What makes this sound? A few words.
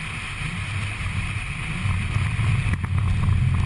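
car engine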